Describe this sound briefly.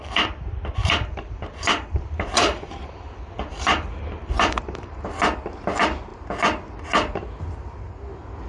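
Kitchen knife slicing carrots into rounds on a wooden cutting board: each cut ends in a sharp knock of the blade on the board.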